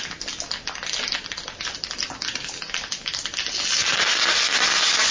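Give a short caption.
Mustard and cumin seeds crackling faintly in hot oil in a small tempering pan.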